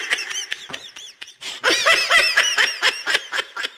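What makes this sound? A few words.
laughter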